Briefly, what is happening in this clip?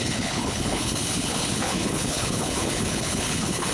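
Miniature steam train running along its track, heard from on board: a steady hiss with the wheels clicking irregularly over the rails.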